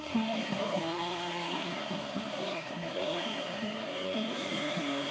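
Chainsaw engine cutting into a tree trunk, its pitch rising and falling repeatedly.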